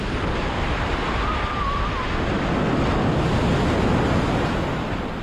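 Atlantic Ocean surf breaking and washing up the beach, swelling louder in the middle, with wind buffeting the microphone as a low rumble underneath.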